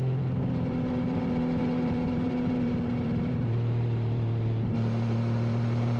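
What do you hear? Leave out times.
Yamaha MT-09's inline-three engine through an Akrapovic exhaust, running loud at highway speed.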